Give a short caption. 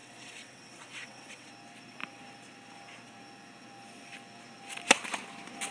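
Tennis serve.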